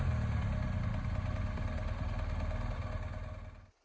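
A motor vehicle's engine running, loud and steady, cutting off suddenly near the end.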